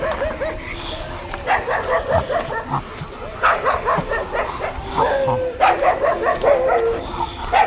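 Dogs barking and yapping in quick runs, with a long whine about five and a half seconds in.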